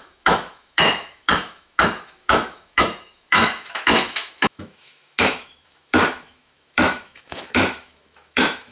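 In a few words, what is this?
hatchet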